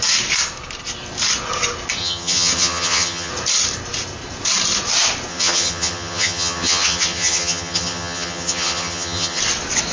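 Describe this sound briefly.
Heavyweight slot-insulation paper (555 paper) being folded and pushed into the slots of an electric motor's steel stator core: irregular crisp scraping and crackling strokes as the paper drags through the slots.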